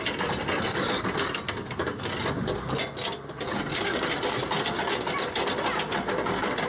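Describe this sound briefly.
Komatsu crawler excavator travelling, its steel tracks clattering in a fast, continuous run of clicks and clanks.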